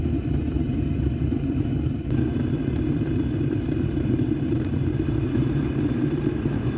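Large flame burning out of the lid hole of a homemade electric foundry: a loud, steady low rumble with a faint steady hum under it.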